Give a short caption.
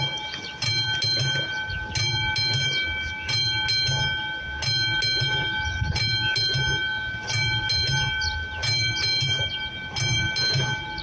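Classic level-crossing warning bell ringing continuously in steady repeated strokes, sounding together with the AŽD 71 flashing lights to warn that a train is approaching.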